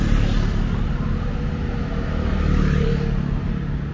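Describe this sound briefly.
Street traffic.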